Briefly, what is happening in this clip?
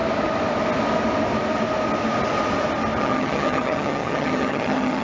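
Red Deutsche Bahn regional train pulling into the platform.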